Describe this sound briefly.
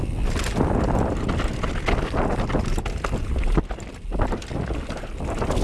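Wind buffeting a helmet-mounted GoPro's microphone as a mountain bike descends a dirt singletrack at speed, with the tyres rumbling over the ground and frequent quick clattering knocks from the bike over roots and bumps.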